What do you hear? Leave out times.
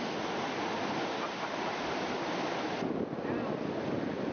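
Seawater rushing and breaking along the hull of a surfaced submarine under way, with wind buffeting the microphone.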